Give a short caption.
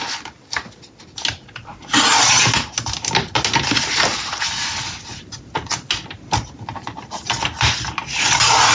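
A Firbon sliding-blade paper trimmer cutting a sheet of printed sticker paper.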